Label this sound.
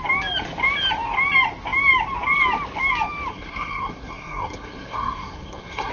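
bird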